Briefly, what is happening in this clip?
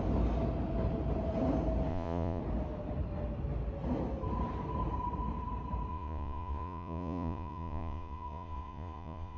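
Kawasaki R188 subway train running slowly past on the tracks, a steady rumble of wheels and motors with faint wheel squeal that glides in pitch.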